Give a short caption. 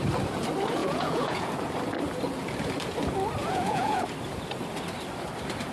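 Domestic pigeons cooing, with scattered clicks and knocks among them.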